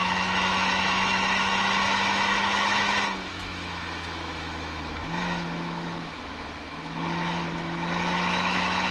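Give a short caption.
Toyota Altezza's 1G-FE two-litre straight-six through an Apexi exhaust, heard from the rear bumper.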